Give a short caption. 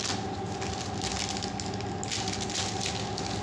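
Plastic packaging crinkling and rustling as it is handled, in irregular crackly bursts.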